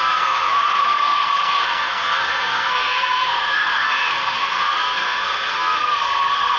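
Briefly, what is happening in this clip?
Steady background noise of a vehicle repair workshop.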